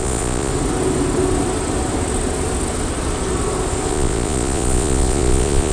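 Distant low rumble of a heavy freight train hauled by a Class 66 diesel, crossing a steel railway bridge, under a steady high-pitched chirring of crickets.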